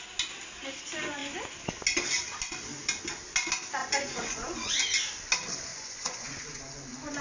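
Sliced onions and whole spices sizzling as they fry in oil in an aluminium pressure cooker, with a steel ladle stirring and scraping against the pot in frequent clicks. The sound cuts off abruptly near the end.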